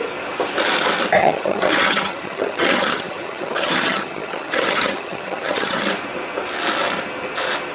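A wine taster working a mouthful of wine, drawing air through it in short hissing slurps, about eight in a row at roughly one a second.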